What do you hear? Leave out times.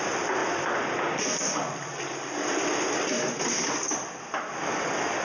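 Pneumatic piston paste-filling machine cycling: several short bursts of compressed-air hiss from its valves and cylinders, with sharp knocks and clicks of the pistons moving between them.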